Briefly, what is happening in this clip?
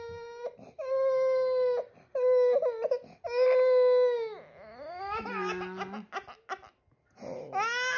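Baby crying: a string of long, level-pitched cries with short breaks for breath.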